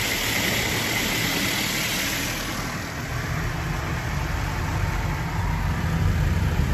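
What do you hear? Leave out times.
Tunnel car wash heard from inside the car.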